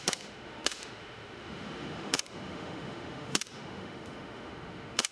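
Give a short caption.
Gas blowback airsoft Glock-type pistol fitted in an APS Action Combat Pistol SMG carbine kit, firing about fifteen semi-automatic shots at uneven intervals: some single, some in quick pairs and triples. Each shot is a sharp crack with the slide's clack.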